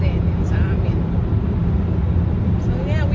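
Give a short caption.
Steady road and engine noise inside a car's cabin while driving at highway speed.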